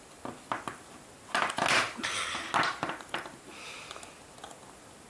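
Small clicks and taps from handling a clear plastic layered case while a small screwdriver works at its screws, with a louder cluster of knocks about one and a half seconds in.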